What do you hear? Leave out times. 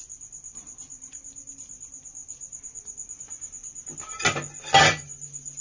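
Crickets chirping in a steady, high, rapidly pulsing trill.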